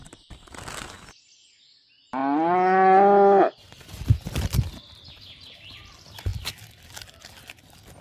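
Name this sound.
cow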